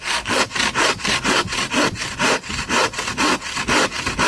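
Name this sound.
hand saw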